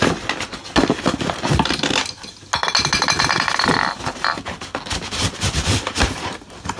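Handling noises: irregular knocks, clicks and rustling, with a fast rattling run of clicks lasting about a second, two and a half seconds in.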